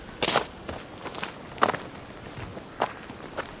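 Footsteps of a man walking on a gravel path, a series of single crunching steps at a steady walking pace.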